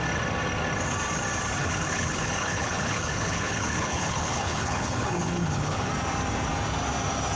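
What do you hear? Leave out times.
Electric motors of an RC excavator whining steadily as its arm lifts a plastic pipe off a trailer, the pitch drifting slightly as the motors change speed.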